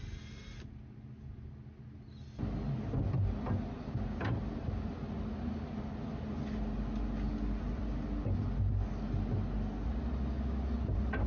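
Wooden shelf boards knocking and clunking as they are set into a metal wire wall-shelf frame: a quiet start, then, from about two and a half seconds in, scattered sharp knocks and thumps over a steady low hum.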